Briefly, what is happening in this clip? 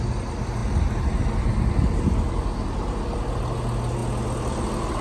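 Diesel train engine running steadily, with a low hum and a few short knocks.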